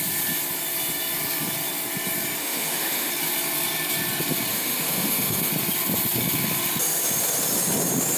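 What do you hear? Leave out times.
Electric mobile band sawmill's band saw blade cutting lengthwise through a log: a steady rasping hiss of the blade in the wood over the hum of the machine.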